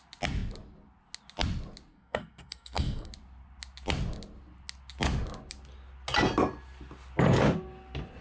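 Hammer blows on a block of wood laid over the top of an axe handle, driving the wooden wedge into the handle's kerf to lock the axe head on. There are seven solid thunks about a second apart, the last the loudest.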